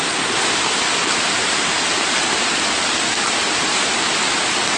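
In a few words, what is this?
stream and rain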